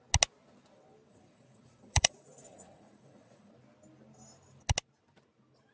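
Three sharp double clicks, each a pair of quick ticks, roughly two seconds apart, with faint handling rustle between them.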